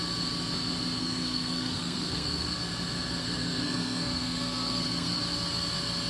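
Steady hum and hiss of a reef aquarium's pumps and circulating water, with a constant high whine over a low drone.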